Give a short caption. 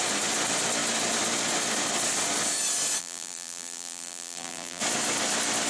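Hitachi CB75F resaw bandsaw, fitted with a new motor, ripping a thick board of wenge, over the steady noise of a dust collector. The cutting sound comes in three surges as the board is pushed through.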